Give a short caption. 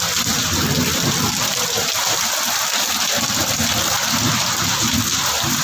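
Heavy rain falling steadily on wet ground and standing water, an even, dense hiss of drops.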